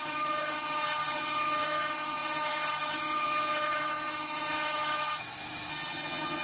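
CNC router spindle at 18,000 rpm driving a single-flute carbide endmill through aluminium plate, cutting a round pocket: a steady cutting whine made of evenly spaced ringing tones, easing briefly about five and a half seconds in.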